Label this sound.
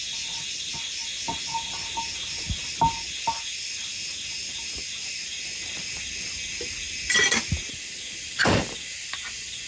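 ferro rod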